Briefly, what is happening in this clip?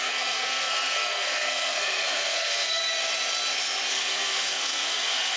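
Handheld circular saw (skill saw) cutting thin wood paneling, its blade set just deeper than the panel.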